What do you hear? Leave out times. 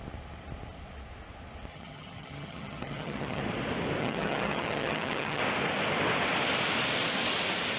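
Floodwater of a swollen river rushing and churning around trees on its bank.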